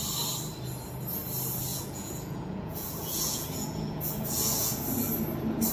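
Train running on the rails and getting louder as it nears, with steady wheel-and-track rumble and hissing swells that come and go about every second or so. A steady hum joins about four and a half seconds in.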